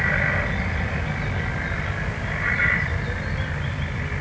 Praha, Lublaňská
broken intercom at house entry
22 June 2011